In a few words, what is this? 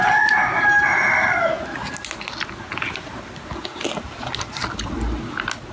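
rooster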